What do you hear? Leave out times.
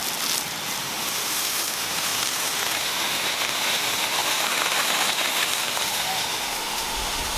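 Water from a garden hose spraying onto soil and young seedlings.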